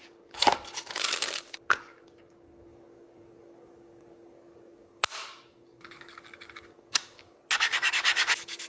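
Plastic phone cases and their cardboard boxes being handled, with rubbing and sliding scrapes and several sharp clicks and snaps. Near the end comes a fast, even run of ticks lasting about two seconds. A faint steady hum runs underneath.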